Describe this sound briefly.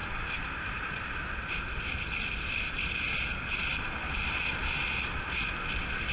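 Rolling noise of a road bike heard from a bike-mounted camera.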